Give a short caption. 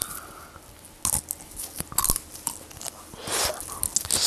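The hard sugar shell of a candied orange tanghulu cracking and crunching as it is bitten and chewed close to the microphone: scattered sharp cracks.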